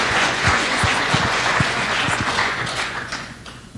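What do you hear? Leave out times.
Audience applauding.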